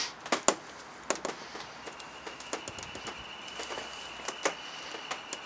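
A 2018 Honda Gold Wing's seat being tugged up and loose by gloved hands: scattered sharp clicks and small plastic knocks, with a short rustle at the start.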